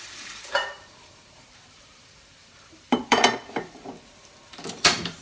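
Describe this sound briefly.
A saucepan being set down on a gas stove's metal burner grate.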